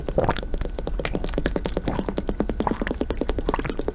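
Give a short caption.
Water bubbling.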